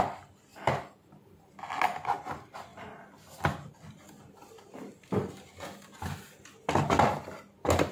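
Hard plastic parts of a wall-mounted electric fan heater knocking and clattering as the heating-element grille is handled in the housing and the front cover is put back on. There is a string of separate sharp knocks with a brief scrape about one and a half seconds in, and the two loudest knocks come near the end.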